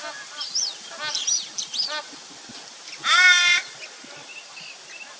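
Torresian crow giving a single drawn-out call about half a second long, a little past the middle. Fainter, higher chirps of small birds come before it and again near the end.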